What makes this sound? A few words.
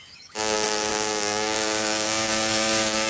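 motorbike engine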